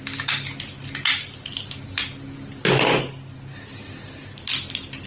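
Close-up sounds of cooked king crab legs being picked apart and eaten: sharp clicks and cracks of shell, with one louder crunch about two and a half seconds in.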